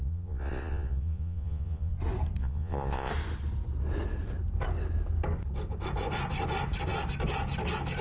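A large hand file rasping across spring steel clamped in a bench vise, tapering the leg of a new shotgun leaf spring to thin it. The strokes are separate at first and turn fast and continuous about five and a half seconds in.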